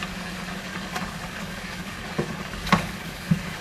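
Curry simmering in a frying pan on a gas hob, a steady hiss over a constant low hum. In the second half come three short, sharp knocks against the pan as the eggs are coated with a wooden spoon, the loudest about three seconds in.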